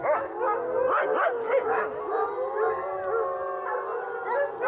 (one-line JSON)
{"title": "Lučany nad Nisou, Czech Republic - huskies", "date": "2013-03-11 09:27:00", "description": "my dog communicated with huskies.cz", "latitude": "50.77", "longitude": "15.20", "altitude": "718", "timezone": "Europe/Prague"}